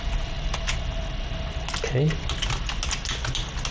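Typing on a computer keyboard: irregular keystroke clicks, a few at first and then a quicker run in the second half, as a line of code is edited.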